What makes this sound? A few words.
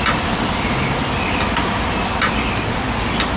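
ticking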